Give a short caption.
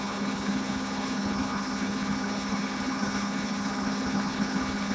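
Techno HDS CNC router spindle milling an aluminum plate: a steady machining whine made of several held tones.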